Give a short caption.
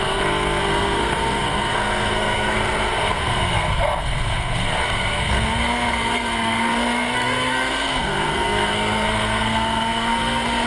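Suzuki Swift Sport rally car's engine driven hard through the gears, heard from a bumper-mounted camera. The revs climb and drop back at each upshift, several times. Early on the engine slows and the revs waver before it pulls up again, all under heavy wind and tyre noise.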